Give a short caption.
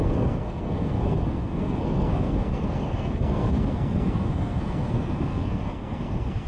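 Wind rushing over a body-worn camera's microphone while skiing downhill, mixed with skis sliding over packed snow. The rush rises and falls in loudness with the skier's speed.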